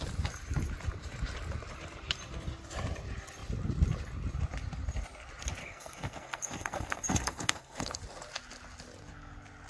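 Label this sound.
horse hooves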